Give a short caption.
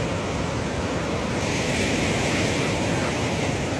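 Floodwater pouring through the open crest gates of the Nagarjuna Sagar Dam's spillway: a steady rushing of water with wind blowing on the microphone.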